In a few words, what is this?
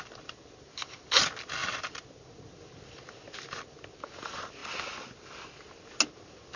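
ferro rod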